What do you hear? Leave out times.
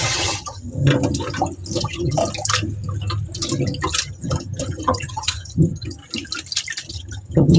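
Kitchen tap running into a steel bowl of raw pork pieces in a stainless-steel sink as hands rub and rinse the meat, the water splashing around.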